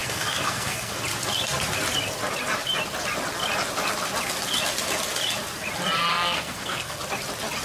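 A large flock of domestic laying ducks quacking, many calls overlapping. One louder, longer quack stands out about five and a half seconds in.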